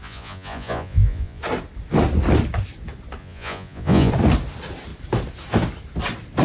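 Curtains being pulled open along their rod: a quiet, irregular series of short swishes of fabric and sliding on the rod, with a soft low thud about a second in.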